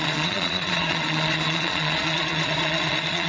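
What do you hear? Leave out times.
Quadcopter's four brushless motors and propellers whining steadily, heard from a GoPro mounted on the frame. The pitch wavers and dips briefly a few times as the throttle shifts, over a rushing noise of prop wash.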